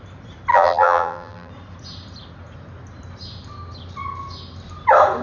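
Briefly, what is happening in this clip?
A dog barking.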